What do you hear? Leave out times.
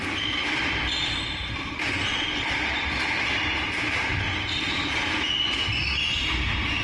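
A squash rally: the hard ball smacked by rackets and striking the walls and floor again and again, with rubber-soled shoes squeaking on the wooden court floor.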